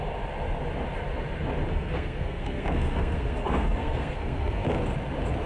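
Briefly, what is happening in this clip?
Passenger train running at speed, heard from inside the carriage: a steady rumble of wheels on the rails.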